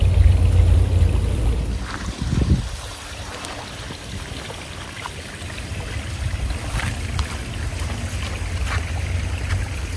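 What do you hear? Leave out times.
Water trickling and running steadily into a garden pond, with a low rumble that comes and goes.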